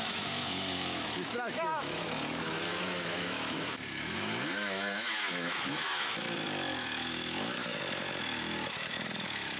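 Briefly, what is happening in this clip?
Dirt bike engines revving hard and repeatedly, the pitch rising and falling again and again as the bikes work up a steep forest climb.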